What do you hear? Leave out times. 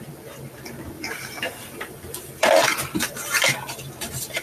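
Scattered light clicks and taps of paper circles being handled and set down on a plastic scoring board.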